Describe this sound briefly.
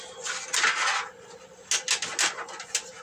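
Handling noises of LED backlight strips on a TV's sheet-metal backlight tray: a series of sharp clicks and taps.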